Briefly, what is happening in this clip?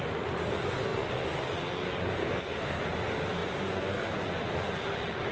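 Several mini motocross bikes running around the track together, their engines blending into a dense, steady noise without a clear note.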